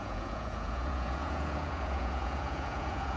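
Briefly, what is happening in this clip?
Heavy diesel engines of a backhoe loader and a tipper truck running at idle.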